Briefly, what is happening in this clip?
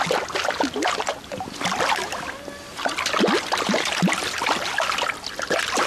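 Hooked brown trout splashing at the surface of a shallow stream as it is reeled in, over trickling water, with scattered sharp clicks.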